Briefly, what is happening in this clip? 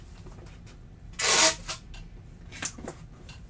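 Packing tape pulled off a roll and run across a cardboard shipping box to seal it: three short noisy pulls.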